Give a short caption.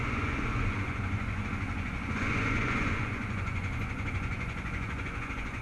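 The single-cylinder engine of a 1989 Yamaha XT600Z Ténéré runs steadily at low speed.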